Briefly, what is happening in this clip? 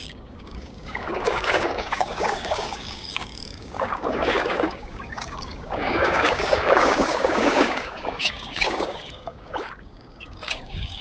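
Water splashing and sloshing in several uneven bursts as a fishing landing net is worked through the shallow water.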